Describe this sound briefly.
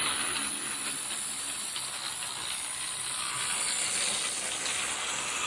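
HO-scale model trains running on the track.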